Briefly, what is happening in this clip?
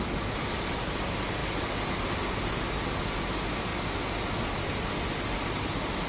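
Steady, even hiss with a faint low hum beneath it, unchanging throughout.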